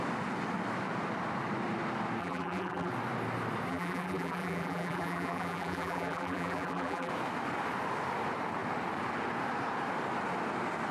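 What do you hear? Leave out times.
Steady noise of moving vehicles, an even rushing sound with no distinct events.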